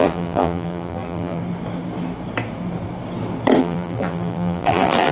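Light handling noise as a pinch of salt is added to a glass bowl of flour and spices: a few separate short clicks and taps, then a quick cluster of them near the end.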